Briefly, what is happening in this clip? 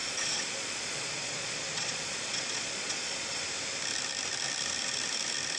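Opened Seagate Medalist ST38630A hard drive seeking non-stop: the head actuator arm swings back and forth very rapidly, a fast dense chatter of clicks over the steady high whine of the spinning platters.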